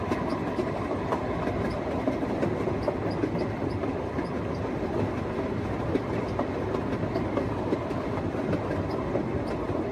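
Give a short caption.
Quarry Hunslet narrow-gauge steam locomotive and its coach on the move, heard from right behind the tender: a steady running noise with the wheels clattering over the track.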